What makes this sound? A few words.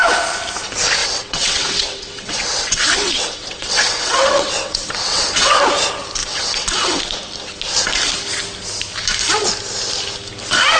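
shovel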